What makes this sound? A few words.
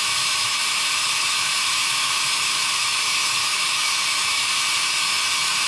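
epilator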